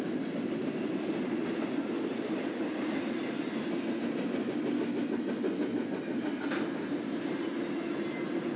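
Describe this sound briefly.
Freight train cars rolling past at close range: a steady, loud rumble of steel wheels on the rails.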